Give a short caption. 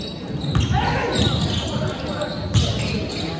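Basketball game in a gym: the ball thumps on the hardwood while players and spectators shout.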